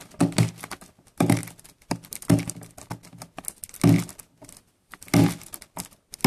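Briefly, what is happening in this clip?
Plastic shrink-wrap on a DVD case crinkling and crackling as hands work it and tear it open, in irregular sharp snaps.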